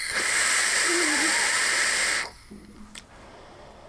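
Steady hiss of air drawn through a Vaporesso Target PM80 pod vape during a long inhale. It lasts about two and a half seconds and stops abruptly, followed by a single faint click.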